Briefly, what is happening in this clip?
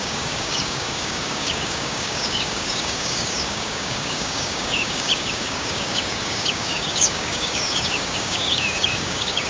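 Many birds chirping and calling, with short high calls coming thick and fast over a steady outdoor hiss.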